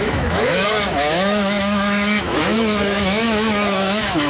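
Racing motorcycle engine revving hard, its pitch climbing and holding, dropping briefly about two and a half seconds in, then rising again.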